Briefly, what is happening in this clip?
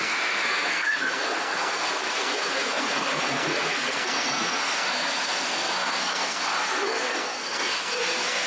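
Pet grooming dryer (a hose-fed blower) running steadily, blowing air over a wet kitten's fur to dry it.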